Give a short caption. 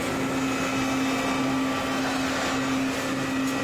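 Single-screw PS extruder running steadily: a constant machine drone with a strong low hum and several fainter high whining tones above it.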